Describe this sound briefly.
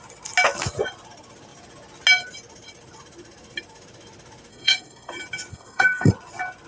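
A ceramic dinner plate being handled and set down on a table: scattered sharp clinks and a few duller knocks, about ten in all.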